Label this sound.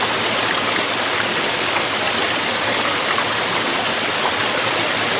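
stream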